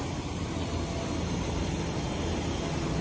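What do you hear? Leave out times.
Diesel engine of heavy earth-moving machinery running at a steady pitch.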